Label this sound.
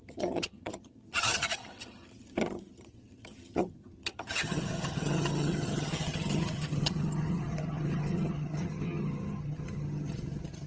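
motorcycle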